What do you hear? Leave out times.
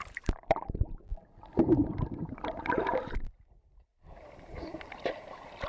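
Seawater sloshing and splashing over a handheld camera at the surface as it dips under and back up, with muffled, rushing underwater noise.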